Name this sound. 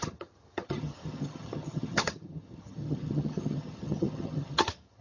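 nail gun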